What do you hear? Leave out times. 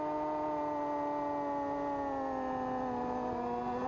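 FPV quadcopter's electric motors and propellers whining, heard from the onboard camera.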